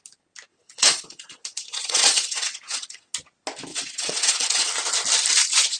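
Cardboard egg carton being opened and its packaging handled: a sharp snap about a second in, then crinkling and crunching of packaging.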